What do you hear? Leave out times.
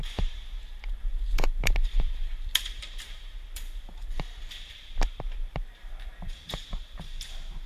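Scattered sharp clicks and snaps of airsoft guns firing and BBs striking the plywood walls around an indoor arena.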